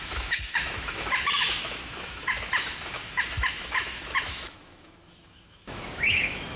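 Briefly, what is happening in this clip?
Woodpecker calls from several recordings in turn, with the recording changing a few times.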